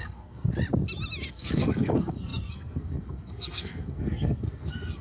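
Gulls calling in short, arched squawks, about a dozen of them, several overlapping around the middle, over a steady low rumble of wind on the microphone.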